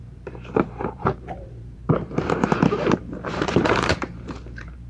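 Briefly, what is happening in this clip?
Crinkling and rustling of phone packaging being handled.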